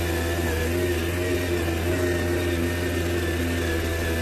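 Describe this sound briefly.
Tomos CTX 80 moped's 80 cc two-stroke engine running under way at a steady, nearly constant pitch.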